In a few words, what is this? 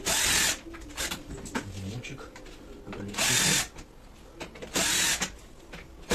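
drill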